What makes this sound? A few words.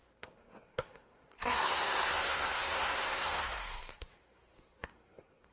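power tool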